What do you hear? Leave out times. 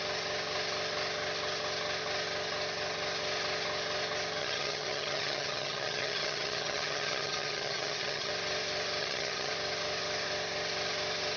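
Airbrush spraying paint with a steady hiss of air, over the steady hum and rapid low pulsing of its small air compressor running.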